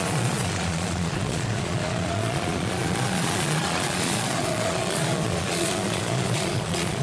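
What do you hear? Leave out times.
Several demolition derby cars' engines running and revving together, with their pitch repeatedly rising and falling as the drivers push into one another.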